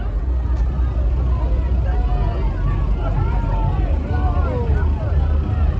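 Deutz-Fahr tractor's diesel engine running close by with a steady low rumble, under crowd chatter and voices calling out.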